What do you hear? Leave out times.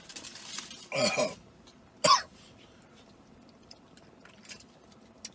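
A man coughing.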